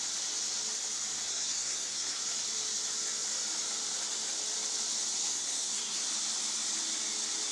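Steady high-pitched hiss with a faint low hum beneath it, unchanging throughout.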